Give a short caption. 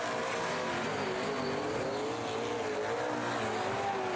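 Several speedway super saloon race cars running their V8 engines on track, their overlapping engine notes continuously rising and falling as they rev on and off the throttle.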